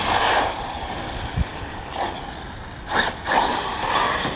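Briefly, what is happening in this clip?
Cen Matrix truggy with a brushless electric motor and Castle Mamba Monster speed control, driven on asphalt.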